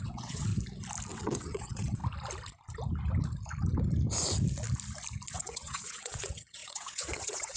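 Shallow seawater sloshing and trickling close by, with handling rustles and clicks close to the microphone; one louder rustle about four seconds in.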